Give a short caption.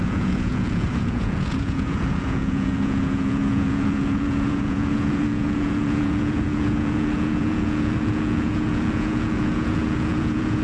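A Kawasaki Ninja 650's parallel-twin engine accelerating at high motorway speed, about 150 to 190 km/h, under heavy wind and road noise.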